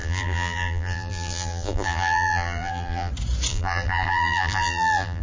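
Rooster crowing twice in the background: one long crow, then a second, louder one near the end. Behind it come a few crisp cuts as a kitchen knife slices through a red onion held in the hand.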